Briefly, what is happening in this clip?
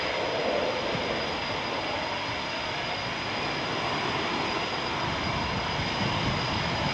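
Eurofighter Typhoon jets taxiing, their twin EJ200 turbofans running at low taxi power with a steady high whine.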